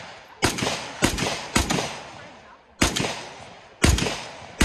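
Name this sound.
rifle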